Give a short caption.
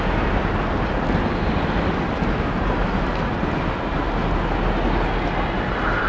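Steady rumbling ambience of a railway station hall.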